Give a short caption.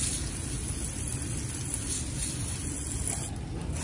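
Water hissing from a garden hose spray nozzle onto potted succulents.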